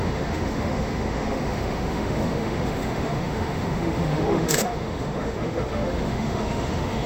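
Steady outdoor background noise of running vehicle engines mixed with indistinct voices, with one sharp click about four and a half seconds in.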